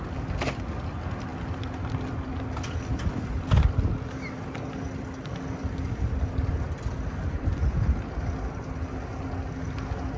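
Bicycle towing a dog trailer rolling along a paved path: a steady low rumble of tyres and wind, with a faint steady hum, a few light rattles, and a louder bump about three and a half seconds in.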